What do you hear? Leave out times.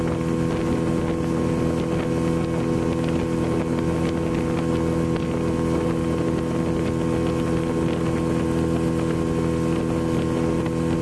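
40 hp outboard motor running steadily at cruising speed while towing, its engine note holding one even pitch, with wind buffeting the microphone.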